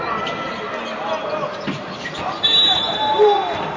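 Basketball game in an arena: a ball bouncing on the hardwood, sharp knocks and voices calling across the hall, then a referee's whistle blowing one long steady blast near the end as a player goes down, a foul being called.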